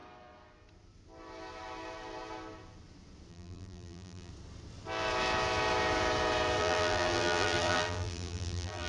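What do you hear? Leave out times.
Diesel freight locomotive's air horn sounding a chord in a string of separate blasts of varying length.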